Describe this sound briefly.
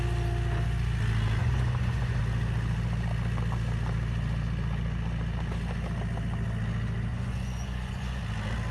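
Small crawler bulldozer's engine running steadily with a low hum as the dozer pushes soil with its blade.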